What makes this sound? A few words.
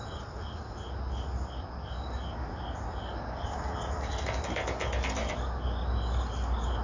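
insect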